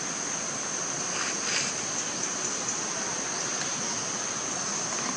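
Steady, high-pitched insect drone, with faint brief calls about one and a half seconds in and a couple of sharp clicks near the end.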